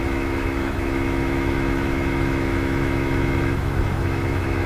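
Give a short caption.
Steady low electrical hum with background hiss from the recording setup, with a few faint clicks.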